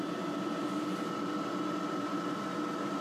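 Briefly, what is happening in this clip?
Cooling fans of an RGB laser projector running, a steady whir with a thin, steady high whine.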